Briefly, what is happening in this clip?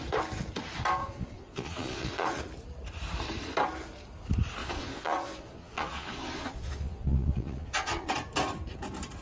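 A metal floor squeegee scraped in separate strokes across a soaked shag rug, pushing off foamy water.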